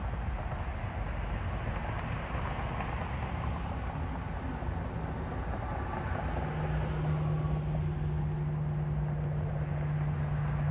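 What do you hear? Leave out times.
Road traffic going by: tyre and engine noise that swells and fades several times as vehicles pass.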